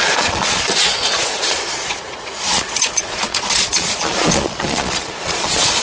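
Keys jangling and clicking at a truck's steering-column ignition lock as the key is handled and turned, with scattered sharp clicks and knocks, the sharpest between about three and five seconds in. The engine is not cranking.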